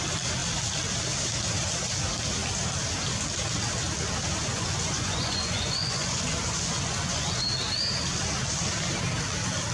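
Outdoor forest ambience: a steady low rumble under a hiss, with a bird giving a short high double chirp about halfway through and again two seconds later.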